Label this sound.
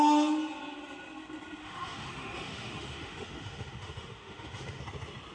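train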